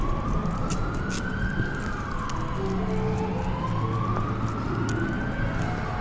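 An emergency vehicle's siren wailing, its pitch slowly rising and falling in two long sweeps of about three seconds each.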